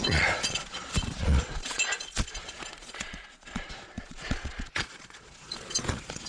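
Ice axes and crampons striking into snow while climbing a winter route: an irregular run of thuds and knocks, the sharpest about two and four and a half seconds in.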